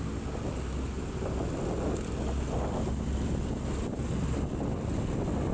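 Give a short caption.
Motorcycle engine running steadily while riding in traffic.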